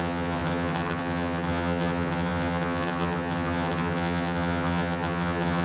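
Steady background noise: a constant low hum with hiss over it, unchanging throughout.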